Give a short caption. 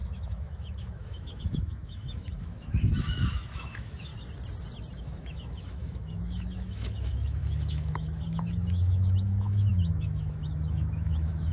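Baby chicks peeping without a break, a constant run of short high-pitched cheeps with a few louder calls.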